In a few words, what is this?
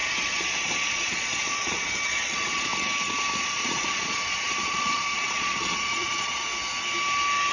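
handheld vacuum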